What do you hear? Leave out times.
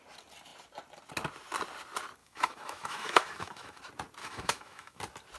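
A cardboard model-aircraft box being opened by hand and its clear plastic tray pulled out.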